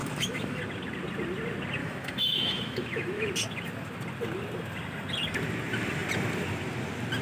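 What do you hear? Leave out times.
Caged budgerigars and finches chirping and chattering, with many short high chirps and a pigeon's low, repeated cooing underneath.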